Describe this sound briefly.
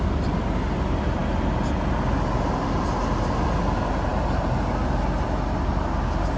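Steady low rumble and hiss inside the cabin of a 2025 Chevrolet Trax, its 1.2-litre turbo three-cylinder idling in Park.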